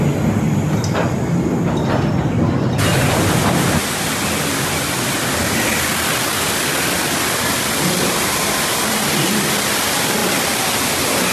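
Mine-train cars rumbling along the track with a few clicks, then, about two and a half seconds in, a steady rush of falling water from a cave waterfall takes over.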